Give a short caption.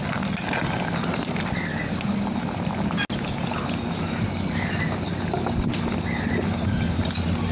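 Chickens calling.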